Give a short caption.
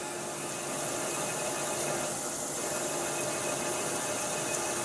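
Manual lathe running while a hand-ground high-speed steel trepanning tool cuts a ring-shaped groove into the face of a spinning bar, with coolant on the cut.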